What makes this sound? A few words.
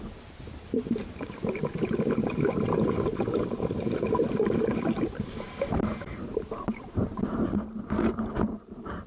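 underwater water noise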